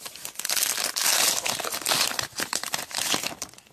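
Paper wrapper of a trading-card pack being torn open and crinkled by hand, a dense crackling that is loudest about one and a half seconds in and dies away shortly before the end.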